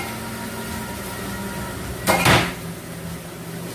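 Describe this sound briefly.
Kitchen clatter.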